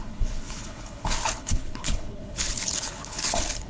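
Cardboard packaging and plastic wrapping being handled: scattered rustling and crinkling, with a sharp tap a little under two seconds in.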